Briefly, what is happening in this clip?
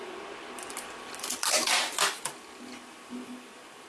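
Clear packing tape being pulled off its roll and torn, with crackling as it is smoothed onto a wooden block.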